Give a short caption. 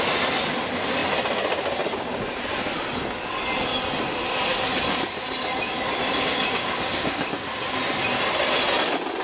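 Freight cars (tank cars and covered hoppers) of a passing freight train, their steel wheels rolling over the rail in a steady rumble and clatter, with faint steady squealing tones from the wheels.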